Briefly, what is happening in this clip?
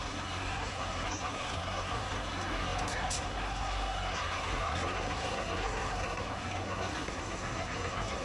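Mini bulldozer's engine running steadily, an even low drone with no change in speed.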